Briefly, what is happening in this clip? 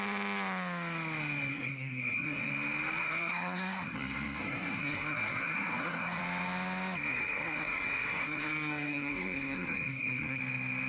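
YCF 125cc four-stroke single-cylinder pit bike engine at racing speed, heard from a camera on the bike: the revs climb through the gears with a sudden drop in pitch at each upshift, and fall away in long glides as it slows for corners. A steady high whine sits over the engine note throughout.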